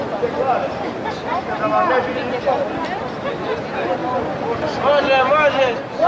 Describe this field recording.
August 2004. Recorded on a compact cassette and a big tape recorder. During the Bosnia civil war, the Ottoman bridge called Stari Most was destroyed. It was rebuilt and finished in july 2004. I went back to Bosnia and especially to Mostar. There's a old tradition : people are jumping in the river Drina, to proof they would be a good husband. It's a 29 meters high jump. It's very impressive. Here is an old recording of a guy jumping into the river Drina. It's an old recall of Bosnia.